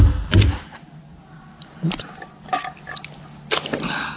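Knife blade striking a hard cooked crab claw on a paper-covered wooden table: two heavy knocks close together right at the start. Then a few smaller cracks and clicks of shell breaking as pieces are pried off, with a brief rustle near the end.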